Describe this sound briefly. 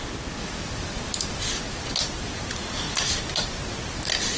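About a dozen irregular clicks of a computer mouse and keyboard, some in quick pairs.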